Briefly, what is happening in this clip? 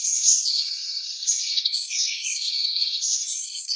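Birdsong chorus: many birds chirping and trilling at once in quick, overlapping calls, swelling and fading in loudness.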